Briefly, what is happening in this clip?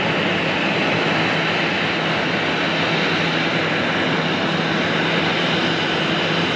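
Airbus A321 jet engines at taxi power as the airliner rolls past close by: a steady rushing jet noise with a low hum and a high whine.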